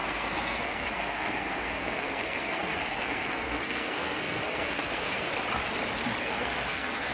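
Steady rush of water pouring from inlet pipes and splashing into concrete trout ponds.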